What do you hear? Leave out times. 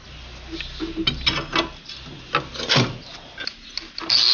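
A few light knocks and clicks.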